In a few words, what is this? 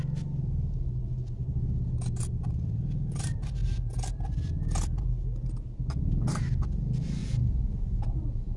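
scissors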